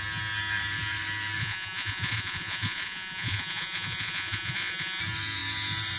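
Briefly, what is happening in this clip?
Philips OneBlade electric shaver running with a steady hum as it is run over stubble on the neck, shaving dry without gel.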